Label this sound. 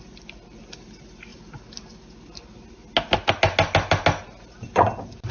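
clicks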